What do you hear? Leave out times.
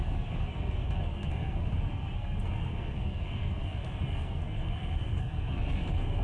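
Moving passenger train heard from inside the carriage: steady running noise of the wheels on the rails, strongest in the low end, with no breaks.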